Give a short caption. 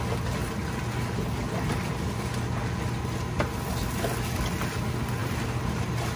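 Fried rice with egg sizzling in a pan and being stirred with a spatula, with scattered small scrapes and taps, over a steady low hum.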